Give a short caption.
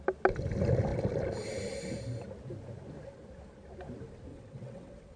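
Ambient sound-art soundscape.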